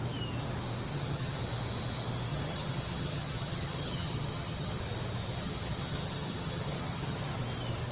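Cicadas droning in a steady high-pitched chorus that swells slightly midway, over a low steady hum.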